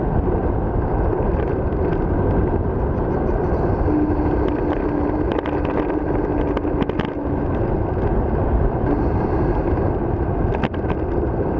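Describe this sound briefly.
Wind rushing over the microphone of a bicycle-mounted camera with tyre noise on asphalt during a fast downhill ride.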